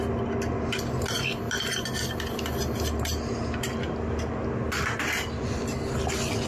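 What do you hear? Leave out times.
Steel spoon clinking and scraping against a steel bowl and a stainless steel pan as cashew paste is scraped out and stirred into thick gravy, with irregular clinks throughout. A steady low hum runs underneath.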